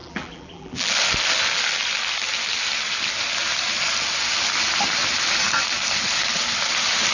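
Chopped onion dropped into hot mustard oil in an aluminium kadai, starting to sizzle loudly about half a second in and then frying with a steady sizzle.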